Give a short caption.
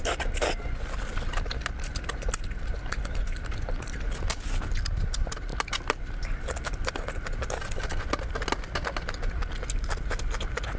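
Close-miked chewing and crunching of whole shrimp, a dense run of crackly clicks.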